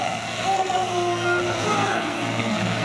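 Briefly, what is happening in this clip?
Mercedes-Benz MB-trac tractor's diesel engine running steadily under load as it pulls a weight-transfer sled along a pulling track.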